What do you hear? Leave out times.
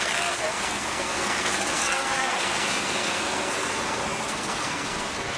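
A tracked snowcat's engine running and its tracks clattering as it drives away, the sound slowly fading.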